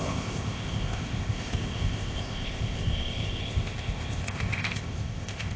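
Steady low rumble of a car's engine and tyres, heard from inside the cabin while driving in slow city traffic, with faint high tones from other traffic in the middle.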